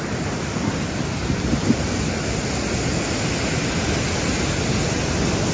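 Wind rumbling on the microphone over the steady wash of ocean surf breaking on the beach.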